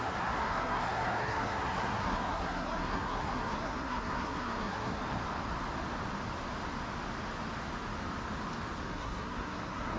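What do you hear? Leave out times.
City street traffic: a steady hum of cars on the road.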